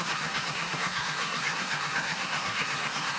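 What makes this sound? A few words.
motorcycle engine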